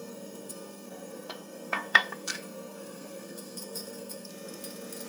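A few light knocks and clicks of a wooden rolling pin and hands on a marble rolling board, with a cluster of three sharp knocks about one and a half seconds in and fainter ticks after, over a steady low hum.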